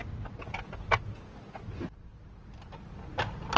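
Hard plastic parts and wiring of a Keurig coffee maker's opened housing clicking and rattling as they are handled. There are a few sharp clicks in the first half and a quick run of louder clicks near the end.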